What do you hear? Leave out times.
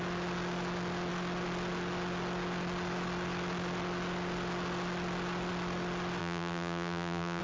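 Motorcycle engine running at steady revs while riding, under a loud, even rushing noise.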